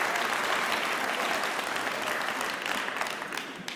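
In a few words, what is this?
applause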